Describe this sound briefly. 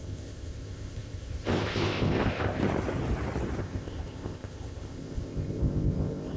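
Thunderstorm: steady rain under low rolling thunder.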